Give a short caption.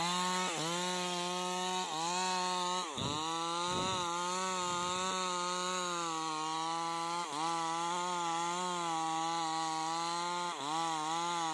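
Maestro 6500L two-stroke chainsaw at high throttle cutting through a thick, hard acacia log.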